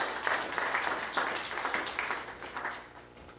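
Audience applauding with many hands, dying away about three seconds in.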